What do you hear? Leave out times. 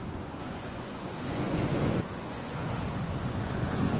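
Sea surf washing and breaking against a rocky shoreline in uneven surges, with wind buffeting the microphone.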